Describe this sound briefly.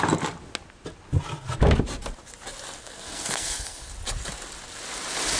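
Irregular knocks, taps and clatter of wood being worked by hand, with a few sharper knocks.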